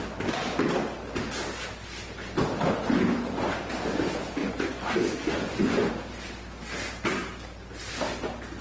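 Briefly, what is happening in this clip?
Two karate practitioners sparring barefoot on floor mats: irregular scuffs and thumps of feet and bodies.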